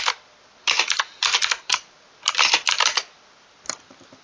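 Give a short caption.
Mechanical keyboard typing.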